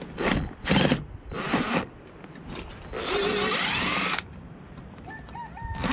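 Cordless DeWalt 20V MAX impact driver backing screws out of the boat's teak trim. It comes in a few short trigger bursts, then one run of over a second that climbs in pitch, and another short burst at the end.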